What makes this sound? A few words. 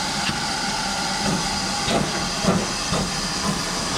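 steam locomotive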